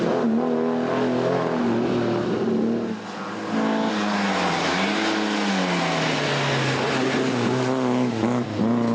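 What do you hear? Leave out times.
Historic rally cars driven hard on a tarmac stage, one after another: a Porsche 911's air-cooled flat-six.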